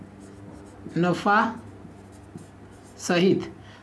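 Marker writing on a whiteboard, faint scratchy strokes. A man's voice breaks in twice with short utterances, about a second in and near the end, over a faint steady low hum.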